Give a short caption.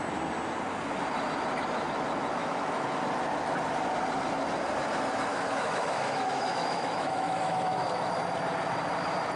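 Street traffic noise with a bus driving past close by.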